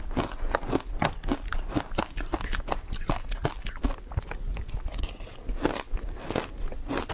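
Soft shaved ice dusted with matcha powder being bitten and chewed, a quick, steady run of crisp crunches several times a second. Near the end a metal spoon scrapes into the ice in the plastic tub.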